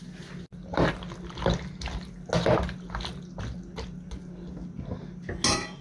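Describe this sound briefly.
Metal spoon stirring chunks of raw fish and vegetables in coconut cream in a plastic bowl: wet squishing with a few sharp clinks of the spoon against the bowl.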